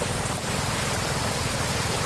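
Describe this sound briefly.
Floodwater running steadily over the eroded edge of a bank and through the shallows.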